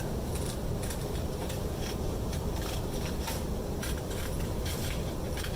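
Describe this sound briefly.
Scissors snipping through paper in a long run of faint, short cuts.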